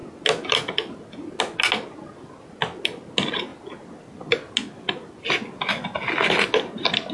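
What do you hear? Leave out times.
Plastic band hook clicking and tapping against the clear plastic pegs of a Bandaloom while rubber bands are looped over them.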